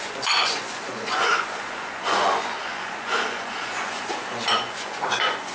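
Loaded barbell and its iron plates clinking during prone bench rows, one loud sharp clink about half a second in and two more near the end, with breaths between.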